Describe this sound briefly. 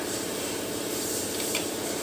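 Stick-welding machine humming steadily while idle between welds.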